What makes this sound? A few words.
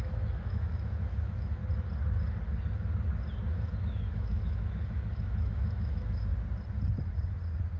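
diesel locomotive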